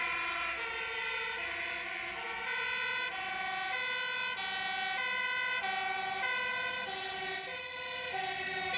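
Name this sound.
fire engine siren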